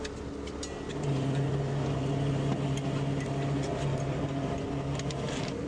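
Boat engine running with a steady low hum that grows louder about half a second in and eases back near the end, with a few light knocks on deck.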